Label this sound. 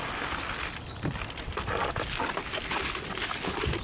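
plastic bag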